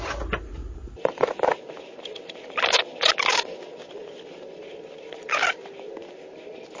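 Paper towel rubbing and crinkling against a wet, vinyl-wrapped stainless steel tumbler as it is wiped, in a few short scratchy rustles.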